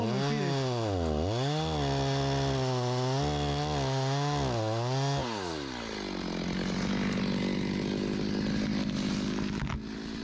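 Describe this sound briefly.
Two-stroke chainsaw cutting into a tree, its engine note dipping and recovering again and again as the chain bites under load.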